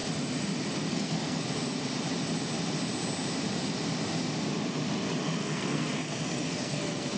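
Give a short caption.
Turbine engine of a recreated Green Monster front-engine jet dragster running while the car sits at the line: a loud, steady jet roar with a thin high whine.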